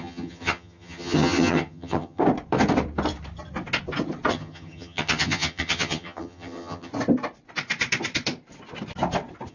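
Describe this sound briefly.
Hand tool working wood.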